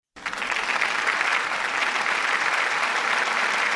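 Crowd applause, many hands clapping at a steady level, starting abruptly just after the start.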